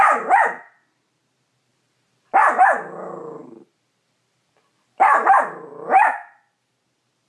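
A small maltipoo barking in three quick bursts of two or three sharp, yappy barks each, about two and a half seconds apart, at its own reflection in a mirror.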